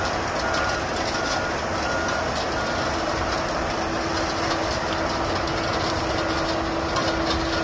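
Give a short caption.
Rail-mounted track maintenance machine running as it works along the track, a steady mechanical noise, with a backup alarm beeping in quick even pulses through most of it.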